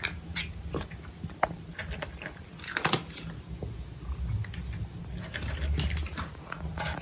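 Cat crunching dry kibble: faint, irregular crunches and clicks, with a low rumble underneath.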